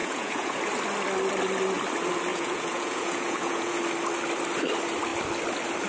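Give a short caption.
Shallow river water rushing over rocks, with a steady electrical hum, from the backpack electrofishing rig's power unit, that cuts out and resumes several times.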